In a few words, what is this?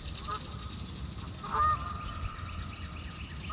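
goose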